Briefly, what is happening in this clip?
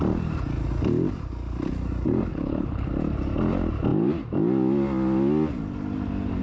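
Yamaha YZ250 two-stroke dirt bike engine being ridden hard, its revs rising and falling constantly as the throttle is opened and chopped again and again.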